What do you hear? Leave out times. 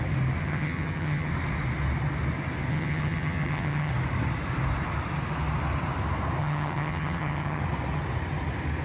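Steady motor-vehicle noise: a continuous low engine hum under an even rushing road noise, with no breaks or sudden events.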